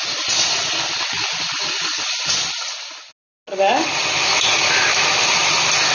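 Pieces of rice-flour dough deep-frying in hot oil in an aluminium kadai over a low flame: a steady sizzle with a few sharp crackles. The sound drops out for a moment a little past halfway, then resumes a little louder.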